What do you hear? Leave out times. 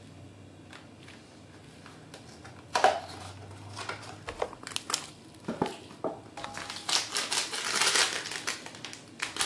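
Crinkling and rustling of a plastic sachet and cardboard packaging being handled and opened, with scattered clicks.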